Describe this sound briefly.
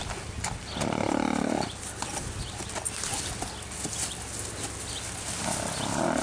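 A Thoroughbred horse walking on dirt and grass.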